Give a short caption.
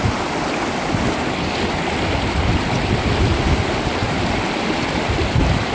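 Shallow river rushing and splashing over rocks, heard from just above the water surface.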